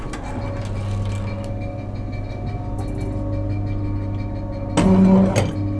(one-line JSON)
{"title": "bul. Stefan Stambolov, Sofia Center, Sofia, Bulgarien - Elevator Sound", "date": "2018-04-26 10:05:00", "description": "From the 6th floor to the ground with Tascam DR-44WL", "latitude": "42.70", "longitude": "23.32", "altitude": "544", "timezone": "Europe/Sofia"}